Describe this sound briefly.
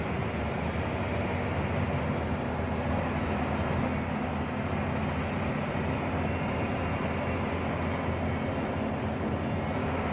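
Hino AK8 bus's turbodiesel engine running steadily under way, heard from inside the front of the cabin over tyre noise on a wet road.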